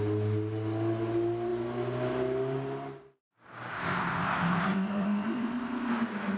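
Two Ferrari V8 supercars, a 488 GTB and then a 458 Italia, each pulling away and accelerating, the engine note rising in pitch. The first sound cuts off abruptly about three seconds in, and the second starts a moment later.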